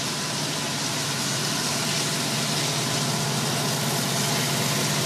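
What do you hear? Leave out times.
Norfolk Southern diesel freight train approaching and passing close by.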